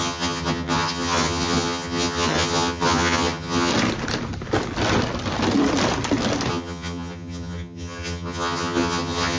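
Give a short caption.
Plastic packaging bags crinkling and rustling in irregular crackles as they are handled and pulled off a boxed inverter, with two short lulls.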